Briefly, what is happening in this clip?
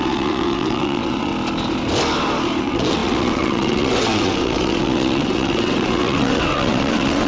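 Dirt bike engine being ridden along a dirt trail.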